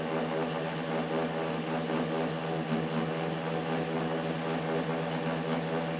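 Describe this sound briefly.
A 2-inch, 1.7-pound permanent magnet spinning on a shaft in two bearings, driven by a pulse coil, running at about 4,900 RPM with a steady pitched whir.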